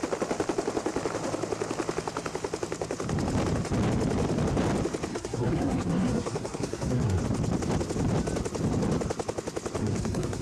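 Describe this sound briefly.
Bell UH-1H Huey helicopter coming in to land, its two-bladed main rotor beating in a rapid, steady blade slap that grows louder as it approaches.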